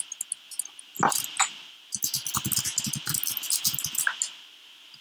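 Computer keyboard typing, faint: one louder keystroke about half a second in, then a quick run of keystrokes lasting about two seconds, over a faint steady hiss.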